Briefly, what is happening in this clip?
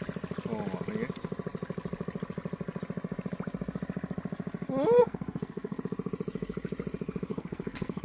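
A small engine running steadily with a fast, even beat. Two or three short voice sounds come over it.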